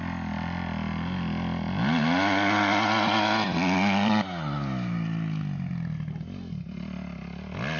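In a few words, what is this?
motorcycle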